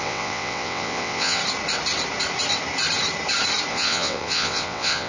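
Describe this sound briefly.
Automatic band saw blade sharpener.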